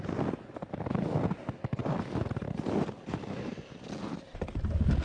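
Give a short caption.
Irregular crackling noises.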